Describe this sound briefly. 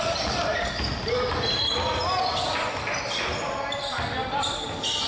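A basketball bouncing and being dribbled on a hardwood gym floor during play, with players calling out to each other. All of it echoes in a large gymnasium.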